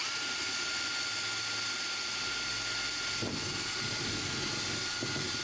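DeWalt cordless drill with a 17/64-inch bit running steadily, reaming out a pin hole through the leaning post's metal support tube. A steady motor whine follows a brief burst at the start, rougher for a moment a little past the middle, and stops just before the end.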